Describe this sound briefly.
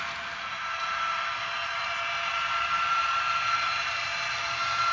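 Märklin model freight train running along the layout.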